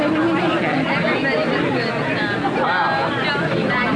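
Several people in a meeting hall talking at once, with one voice rising louder about three seconds in.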